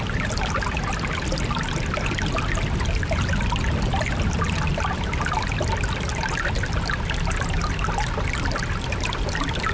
Recording of a very small stream inside the woods. This rivulet has no name, as it's so small ! But there's an impressive basin, probably because of the agricultural runoff.
Chaumont-Gistoux, Belgium, 15 August 2016